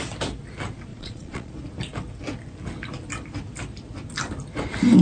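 Close-miked chewing of crisp cucumber filled with chicken salad: a stream of faint, soft crunches and mouth clicks. A short hummed 'mm' from a voice stands out near the end.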